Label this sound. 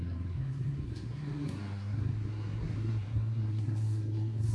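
engine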